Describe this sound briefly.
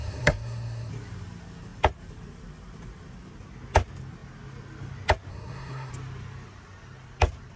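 Heavy cleaver chopping fish on a wooden log chopping block.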